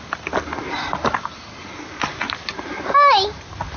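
Footsteps on a rocky, stick-littered forest trail, scattered light clicks and crunches. About three seconds in, a child gives a short high-pitched call with a wavering, falling pitch.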